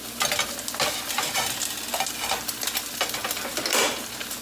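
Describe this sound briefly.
Fried eggs sizzling in a nonstick skillet on an electric coil burner: a steady frying hiss with scattered pops and crackles.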